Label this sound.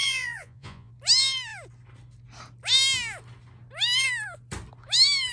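kitten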